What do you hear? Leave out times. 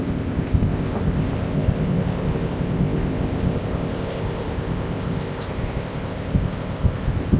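Wind rumbling on a body-worn action camera's microphone.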